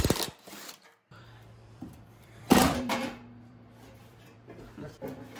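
A cordless drill runs briefly, backing a screw out of a thickness planer's plastic top housing. After a cut, the planer's plastic top panel knocks loudly once as it is handled, over a low steady hum.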